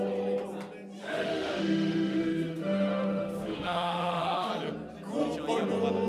San Marzano, Taranto, Italy. Sonic memory: Tuning on IntSocialism in Southern Italy.
People fighting against the installation of one of the biggest landfill in southern italy, in a moment of rest after a big demonstration in the square, dreaming and tuning on Linternazionale socialism. The fight was supressed in the silence of local population, adding another source of probable pollution on an already compromised land.
San Marzano di San Giuseppe Taranto, Italy, January 2008